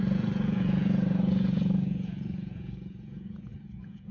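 A motor vehicle's engine running close by with a steady hum, loudest about one and a half seconds in, then fading away.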